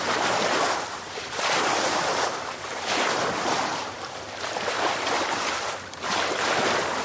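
Sea water rushing along the hull of a sailing yacht running downwind under sail, swelling and easing every second or so as the boat moves through the waves.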